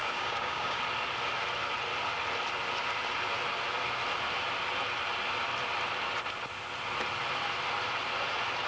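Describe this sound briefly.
Water running steadily from a salon shampoo basin's hand-held sprayer, rinsing hair.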